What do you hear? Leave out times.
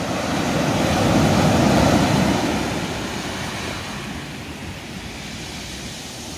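Ocean surf.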